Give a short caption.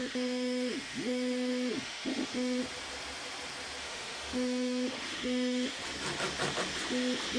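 Bambu Lab A1 3D printer's motors sounding a string of humming tones during its pre-print calibration, switching on and off in short beeps and longer holds.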